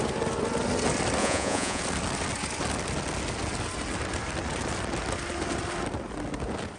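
Heavy wind rushing over the microphone while riding at speed, mixed with a sand rail's engine running as it pulls away ahead. The rushing noise eases about six seconds in.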